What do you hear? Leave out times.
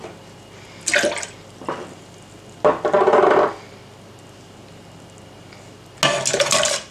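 Scattered clinks, knocks and scrapes of ingredients going into a stainless steel blender jug.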